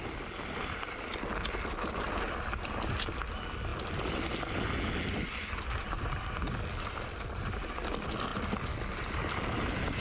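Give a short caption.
Wind buffeting the microphone, with a low rumble and scattered rattling knocks from riding fast over rough ground.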